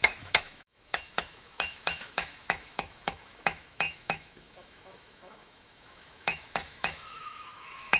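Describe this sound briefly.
Hammering, most likely on wood.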